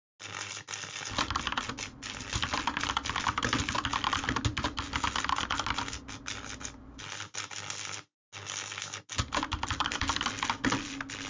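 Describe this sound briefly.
Rapid computer keyboard typing, clattering in runs broken by short pauses.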